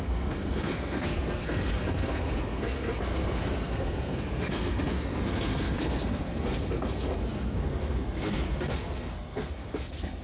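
Freight train hopper cars rolling past, their wheels clacking irregularly over the rail joints over a steady low rumble; the sound fades about nine seconds in.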